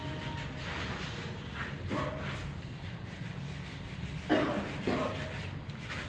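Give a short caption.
Sandpaper rubbing and scraping on a plastered wall during wall finishing, in uneven strokes.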